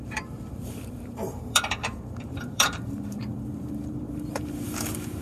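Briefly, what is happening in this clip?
Scattered clinks and knocks of hand tools and suspension parts during work on a car's control arm.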